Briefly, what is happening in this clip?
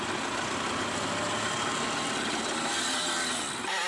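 Moped engines running, cut together from several clips: a long rough stretch of engine noise.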